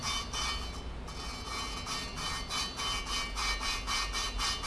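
Valve being hand-lapped into its seat in a Hellcat 6.2L HEMI cylinder head: a suction-cup lapping stick is spun back and forth between the palms, so the valve face grinds against the seat through valve grinding compound. Each stroke gives a gritty rasp, about four a second. The coarse sound shows the valve face and seat are still being smoothed to mate.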